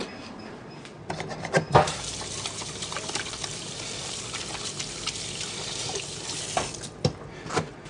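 A heavy leg of lamb knocks onto the barbecue grate as it is turned, then a steady crackling sizzle of oil and fat dripping onto the hot hardwood charcoal, which smokes rather than flares. The sizzle fades about six and a half seconds in, followed by a few light clicks of metal tools.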